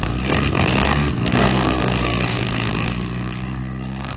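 Several racing quad bike (ATV) engines revving hard as the bikes tear past on a dirt track, then fading as they pull away near the end.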